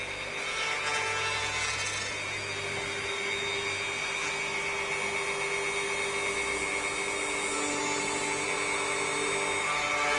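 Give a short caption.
Electric router running steadily with a high whine while its bit cuts across a wooden slab, planing it flat from a sled. The cutting noise grows louder a few times as the bit bites harder.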